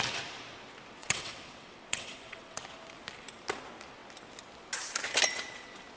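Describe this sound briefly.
Athletic shoes stepping, landing and squeaking on a hardwood gym court, a series of separate sharp thuds that echo in the large hall, with a brief squeal after two of them.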